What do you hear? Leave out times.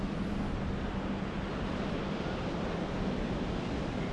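Ocean surf and wind on the microphone, making a steady rushing noise.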